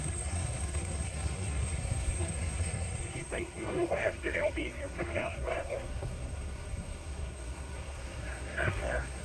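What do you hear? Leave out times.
A truck engine running steadily, heard from inside the cab as a loud low drone.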